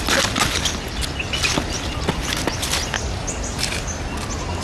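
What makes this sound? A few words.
dry leaves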